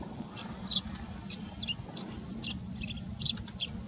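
Male yellow-throated sparrow (chestnut-shouldered petronia) calling in a run of short, high chirps, about three a second, some coming in quick pairs: breeding-season calling.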